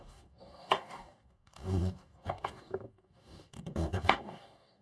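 Knife chopping a celeriac into rough chunks: about six separate sharp chops at an uneven pace, with duller sounds of the blade pushing through the dense root in between.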